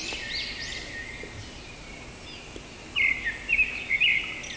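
Birds chirping in the background: quick arching high notes repeated about three times a second at first, then a louder cluster of chirps about three seconds in.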